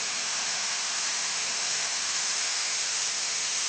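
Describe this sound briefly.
N-gauge model trains rolling along plastic elevated track, a steady hissing rattle of wheels on rail.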